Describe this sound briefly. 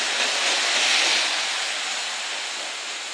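JR Freight EF210 electric locomotive running light through a station, its wheels clacking over the rails.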